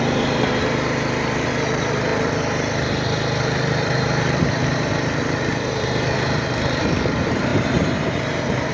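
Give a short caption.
Walk-behind rotary tiller's small engine running steadily under load, with the tines chopping through soil in an irregular crackle.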